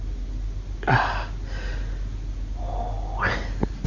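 A man's sharp, gasp-like breath about a second in as he pushes a syringe needle into his stomach, then a short hum and another breath, with two clicks near the end.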